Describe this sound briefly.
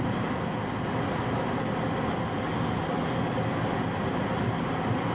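Steady cabin noise of a Volkswagen at speed: engine running with road and wind noise, unchanging throughout.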